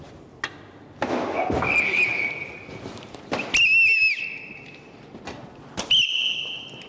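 A pea whistle blown in three blasts, the middle one warbling, mixed with several sharp cracks and smacks.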